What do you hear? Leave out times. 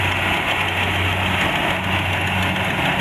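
Kubota DC-70 Plus rice combine harvester running steadily: diesel engine and machinery.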